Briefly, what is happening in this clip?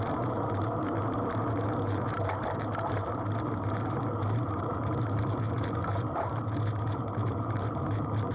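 Steady, loud riding noise on a bicycle-mounted camera at speed: wind and road rumble with a low hum that holds throughout.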